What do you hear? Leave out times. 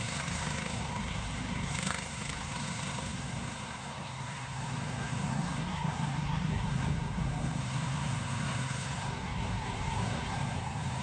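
AGT H13R mini excavator's engine running steadily while the boom, arm and bucket are worked hydraulically, its note shifting slightly as the load changes.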